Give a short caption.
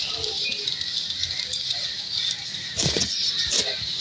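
Vulture preening, its bill working through its back and wing feathers.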